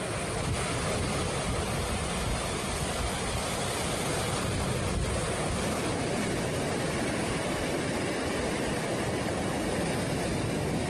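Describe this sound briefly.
Steady rushing of wind and breaking waves, with gusts of wind buffeting the microphone in low rumbles.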